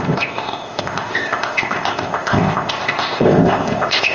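Table tennis rally: the plastic ball clicking sharply off the rubber-faced bats and the table, many times in quick succession, the first hit loud. A few short high squeaks, likely the players' shoes on the court floor, run in among the hits.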